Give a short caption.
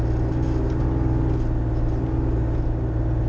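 Bobcat E35i mini excavator's diesel engine running steadily under working load, heard from the operator's seat, with a few short knocks and clanks as the bucket digs and dumps dirt.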